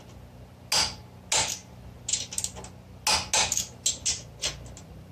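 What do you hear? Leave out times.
Click-type torque wrench clicking as the rocker-shaft support nuts on a 1974 BMW R90/6 cylinder head are brought to torque, with lighter clicks in between from handling the wrench on the nut: about a dozen sharp metallic clicks at irregular intervals.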